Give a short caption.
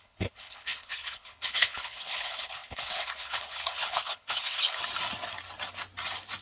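Aluminium foil crinkling and rustling as it is pressed and crimped over the rim of a disposable aluminium pan.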